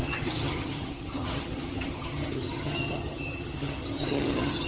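Short, high bird chirps, a few separate notes with one arched call, over a steady low hum and a couple of light clicks.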